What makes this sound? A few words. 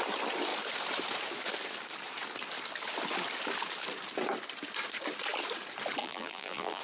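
water splashing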